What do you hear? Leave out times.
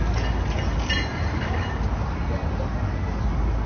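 City street ambience: a steady low rumble.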